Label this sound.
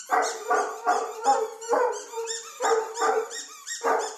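dog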